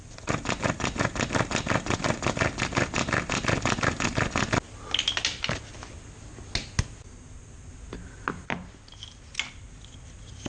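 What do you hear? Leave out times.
Bow drill with a bamboo bit grinding into a block of soapstone.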